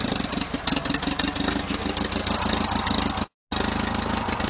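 Old tractor's engine idling steadily with an even, fast beat. The sound drops out for a moment about three and a half seconds in, then the same idle carries on.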